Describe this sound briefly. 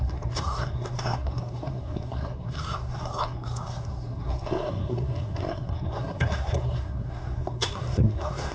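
Close-miked chewing and crunching of refrozen powdery snow ice: a continuous crisp crackle of the ice breaking between the teeth over a steady low hum.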